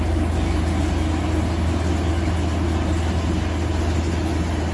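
Aquarium pump motor humming steadily, a low even hum with a faint hiss over it.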